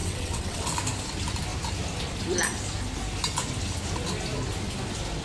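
A teaspoon clinking several times against a small glass tea cup as tea is stirred, over a steady low background hum.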